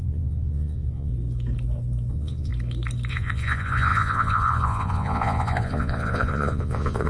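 Espresso from a Flair 58 manual lever espresso maker streaming out of a bottomless portafilter into a glass. It starts about two and a half seconds in and grows louder a second later. It is a fast-running shot, taken by the brewer as a sign that the grind must be much finer.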